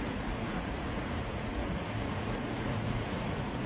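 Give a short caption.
Rain falling steadily and splashing onto wet pavement, an even hiss throughout.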